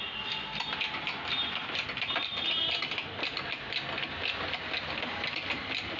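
A machine running steadily with a fast, even ticking rattle.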